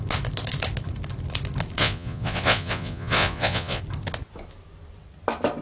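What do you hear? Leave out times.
A fire being lit in a wood stove.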